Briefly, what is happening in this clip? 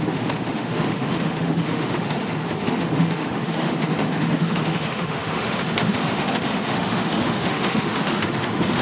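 Steady rain heard from inside a car.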